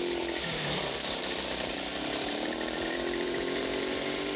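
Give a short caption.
Honda Activa scooter engine, freshly started and running without its air filter, with the fuel mixture not yet tuned.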